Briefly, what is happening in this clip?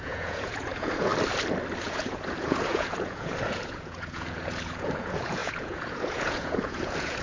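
Water lapping and splashing around the angler's legs, with wind on the microphone.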